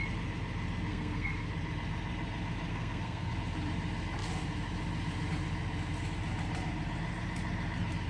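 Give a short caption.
Truck-mounted crane's engine running steadily at idle, a low even hum.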